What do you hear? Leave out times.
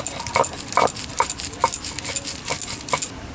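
Stone roller crushing overnight-soaked split peas on a stone grinding slab (sil-nora).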